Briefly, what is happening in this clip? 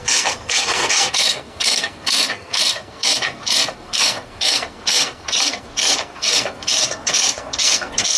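Hand turning tool cutting a wooden bowl on a foot-powered pole lathe.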